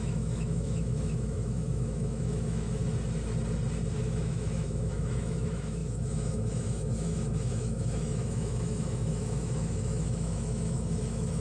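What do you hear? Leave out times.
Airbrush spraying lacquer paint with a steady hiss, over a constant low motor hum.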